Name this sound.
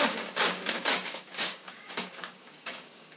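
plastic bag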